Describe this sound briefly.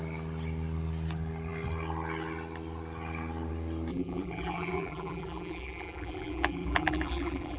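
Crickets chirping in a steady, regular high-pitched rhythm, over a steady low hum, with a few faint clicks.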